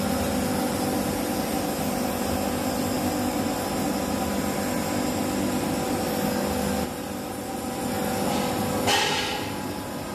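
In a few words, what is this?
garlic peeling machine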